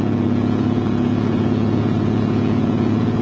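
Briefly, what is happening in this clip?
Heavy truck's diesel engine pulling steadily, heard from inside the cab.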